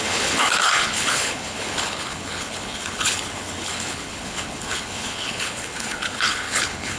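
Plastic clothes hanger clicking and knocking as it is slipped into a football shirt, with the shirt fabric rustling. The loudest cluster of clicks comes about a second in, with a few more near three seconds and another cluster a little after six seconds.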